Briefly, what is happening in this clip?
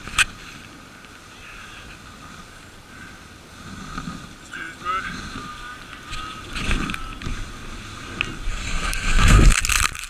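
Dogsled runners hissing and scraping over packed snow, with scattered knocks and rattles from the sled.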